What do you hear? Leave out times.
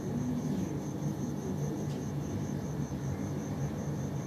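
An insect chirping steadily in the background.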